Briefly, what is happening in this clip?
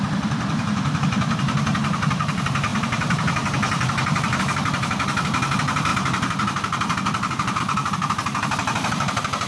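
Miniature ride-on steam train running.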